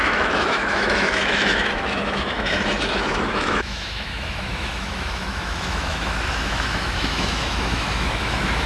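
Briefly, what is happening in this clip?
Metre-gauge Mallet steam tank locomotive working a passenger train uphill: a steady rushing rumble of exhaust and running gear with no distinct beats.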